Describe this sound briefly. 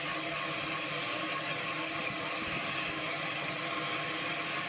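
Southern Railway West Country class 4-6-2 steam locomotive 34092 standing still with steam hissing steadily from it.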